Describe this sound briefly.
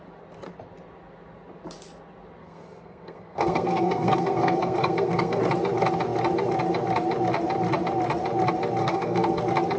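Small electric domestic sewing machine stitching a seam in gray knit fabric, a steady fast run of needle strokes.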